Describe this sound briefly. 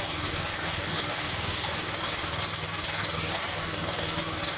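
The gasoline engine of a Norwood Frontier OS23 bandsaw sawmill running steadily.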